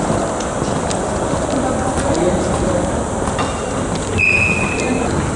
krakow glowny - warten...waiting....esperando..
eingangshalle, dann links abbiegen in den wartesaal
January 2011